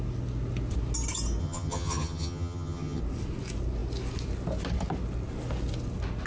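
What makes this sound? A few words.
computer mouse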